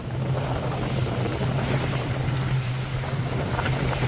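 Small leisure motorboat's engine running steadily underway, a constant low hum, with wind on the microphone and water rushing past the hull.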